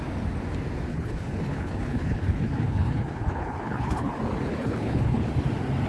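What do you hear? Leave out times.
City street traffic: a steady hum of cars passing on the road.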